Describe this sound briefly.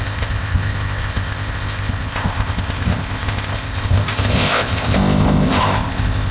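A large vehicle's engine idling steadily with a low hum.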